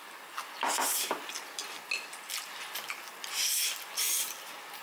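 Noodles being slurped off chopsticks: a loud slurp about a second in and two more near the end, with a few light clicks between.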